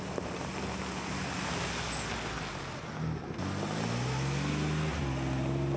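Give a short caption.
Ford Bronco engine running while driving a rocky dirt trail, with wind noise.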